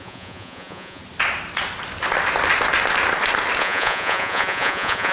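Applause, starting abruptly about one and a half seconds in with a few claps, then filling out into steady clapping from about two seconds in.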